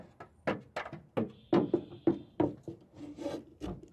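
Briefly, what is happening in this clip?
A wooden board knocking and scraping against the metal of a car's hood and engine bay as it is wedged in as a makeshift hood prop.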